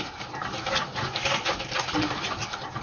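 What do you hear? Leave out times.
Pink silicone whisk stirring rice in an enamel pot, making faint, irregular scraping and clicking against the pot's bottom and sides, stirred so the rice won't stick.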